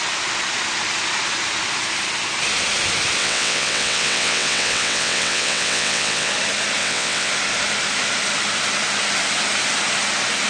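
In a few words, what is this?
rain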